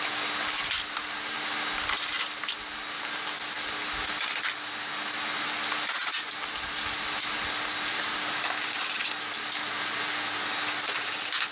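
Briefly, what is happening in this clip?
Clicks, knocks and metallic clinks of plastic body panels and small metal fasteners being handled while a kids' buggy's front body shell is fitted back on, scattered irregularly over a steady faint hum.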